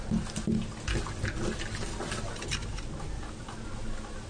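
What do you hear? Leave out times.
Handling noise from a small plastic aquarium air pump as its air tube is pulled off and it is held: light rubbing and clicks.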